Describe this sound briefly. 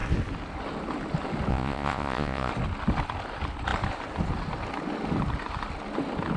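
Wind buffeting the microphone of a camera on a moving mountain bike.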